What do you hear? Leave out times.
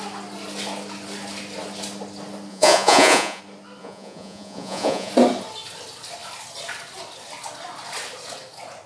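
Dishwashing at a kitchen sink: dishes, cutlery and metal pots clatter, with loud clangs as pots are set down.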